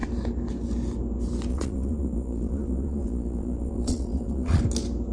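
Light plastic rustles and clicks as a trading card is slid into a clear soft card sleeve and handled, with a soft knock about four and a half seconds in.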